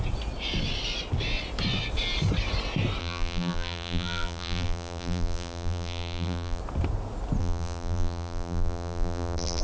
Olsztyn, Jezioro Długie - 'Dlugie' lake